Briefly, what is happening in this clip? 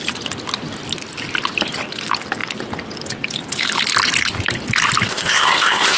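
Water running from an outdoor pipe spout and splashing on the ground, on and off. In the later part it pours into a cooking pot, and a steadier ringing pitch comes in as the pot fills.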